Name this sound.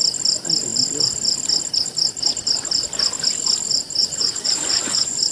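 insect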